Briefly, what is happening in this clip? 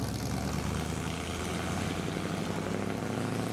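V8 engine of a classic Chevrolet pickup truck running as the truck pulls away. The engine note is steady.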